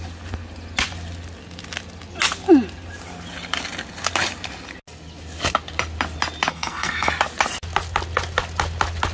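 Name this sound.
chopping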